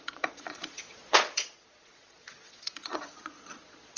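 Clinks and clacks of small metal parts being handled at a Puch Maxi engine's ignition rotor, its retaining nut just loosened: scattered light clicks, a sharper clack a little under one and a half seconds in, and a brief metallic ring near the end.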